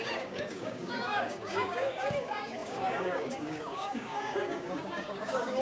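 Several voices talking and calling out over one another in a continuous babble of chatter, with no single voice clear.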